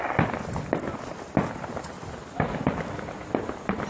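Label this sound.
fireworks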